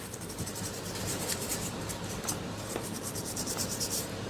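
Scratchy rubbing on the small power-key and IR-sensor board of a Samsung LED TV as it is cleaned of dust, in quick, irregular strokes.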